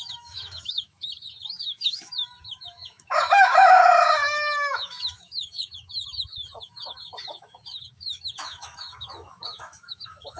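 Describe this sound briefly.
Newly hatched native chicks peeping in rapid, high cheeps.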